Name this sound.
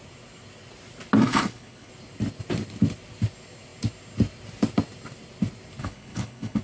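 screwdriver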